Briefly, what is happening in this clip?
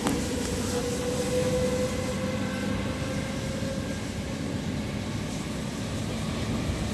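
Cabin noise inside a moving NS SGMm Sprinter electric train: a steady rumble of wheels on rail.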